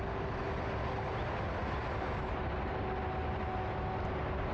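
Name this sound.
engine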